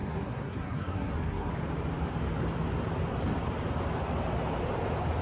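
Steady low rumble of an idling truck engine mixed with wind buffeting the microphone, with one sharp knock about three seconds in.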